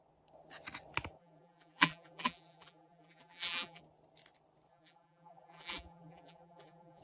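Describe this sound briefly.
Slime being stretched, pressed and squished by hand in a plastic tray, giving a dense run of small sticky crackles and clicks.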